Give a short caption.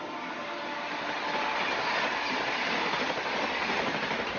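WAP7 electric locomotive at speed.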